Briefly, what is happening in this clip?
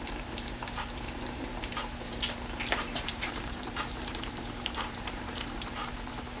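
Kitten licking and lapping wet cat food off a plastic spoon: many scattered small clicks and smacks at an irregular pace, over a steady low hum.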